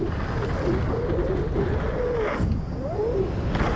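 Santa Cruz V10 downhill mountain bike descending fast on a dry dirt trail: steady wind buffeting and tyre rumble, with a wavering whine underneath and two short knocks from bumps about two and three seconds in.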